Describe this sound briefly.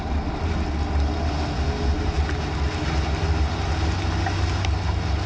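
Steady low rumble of road and wind noise inside a moving vehicle, with a few faint clicks.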